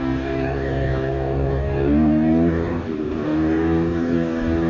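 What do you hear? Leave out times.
Honda CRF150R dirt bike's four-stroke single-cylinder engine running hard on the road, its pitch climbing and dropping again and again as the throttle is opened and eased.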